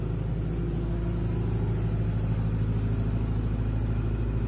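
30 kVA diesel generator set in a soundproof acoustic enclosure running steadily at constant speed with an even engine hum.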